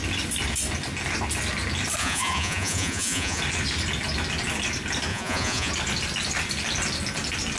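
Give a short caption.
Dumplings frying in shallow oil in a small skillet: a steady sizzle broken by scattered sharp crackles and pops.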